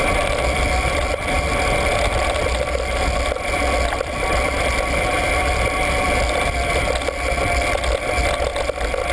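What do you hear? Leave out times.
Steady wind rush and trail rumble from a fast ride down a dirt track, buffeting a mounted camera.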